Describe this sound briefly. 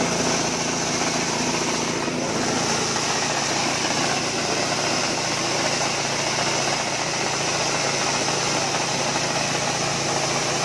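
Small petrol engine running at a steady speed, driving a portable dry-coffee huller.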